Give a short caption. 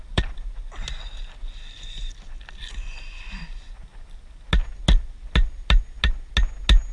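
Claw hammer driving roofing nails by hand into asphalt shingles: scattered single strikes.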